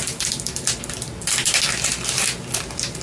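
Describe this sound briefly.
Foil wrapper of a Pokémon TCG booster pack crinkling in irregular crackles as it is handled and opened.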